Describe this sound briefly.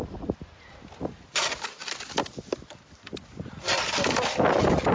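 Plastic snow shovels scraping and pushing wet snow across brick paving in repeated, irregular strokes.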